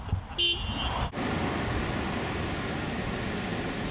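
Steady outdoor background noise, an even rumble and hiss, with a brief high-pitched call or tone about half a second in.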